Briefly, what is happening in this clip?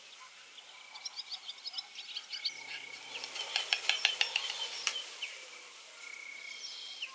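Small songbirds chirping and calling in the background: quick series of short high notes and repeated brief whistles.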